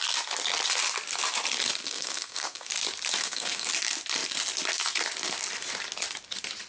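Foil wrapper of a Panini Donruss trading-card pack crinkling and crackling as it is torn open and the cards are pulled out of it; the crinkling stops just before the end.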